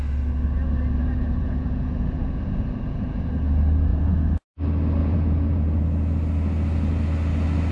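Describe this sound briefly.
Hino truck's diesel engine running under load to drive the Tadano truck-mounted crane's hydraulics while the boom is worked by radio remote.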